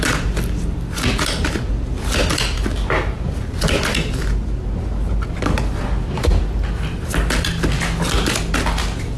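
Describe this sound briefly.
A deck of oracle cards being shuffled by hand: bursts of quick clicks and flicks of card on card, with short pauses between the bursts.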